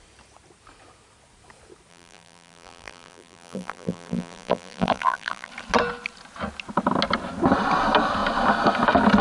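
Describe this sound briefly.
A hooked tench splashing and thrashing at the surface of shallow water in irregular bursts, in two spells.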